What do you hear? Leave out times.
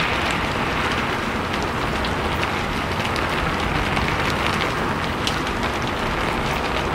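Steady rain falling, with scattered sharp drops tapping now and then.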